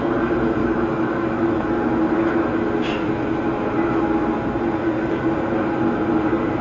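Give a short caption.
Iga Line electric train standing with its doors open, its onboard equipment giving a steady, even hum.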